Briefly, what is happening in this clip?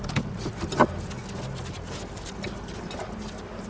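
Gloved hands patting and pressing raw minced pork into silicone rib moulds: faint, soft squishing pats.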